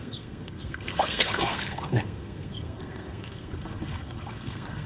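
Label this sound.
water splash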